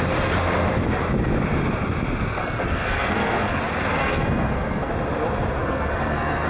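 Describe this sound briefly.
Honda Gold Wing motorcycle engine running on the move.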